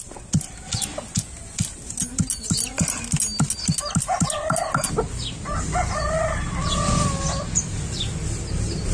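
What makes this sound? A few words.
mortar and pestle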